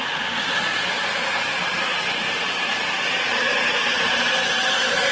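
Class 221 Super Voyager diesel-electric train passing slowly: a steady mix of its underfloor diesel engines and wheels running on the rails, growing slightly louder as the end car goes by.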